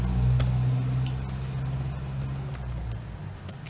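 Computer keyboard keys clicking in an irregular run of keystrokes as text is typed, over a steady low hum that fades near the end.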